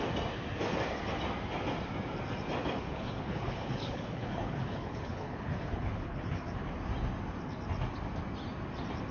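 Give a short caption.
JR Kyushu 817 series electric multiple unit standing at the platform, its onboard equipment running with a steady hum and whir.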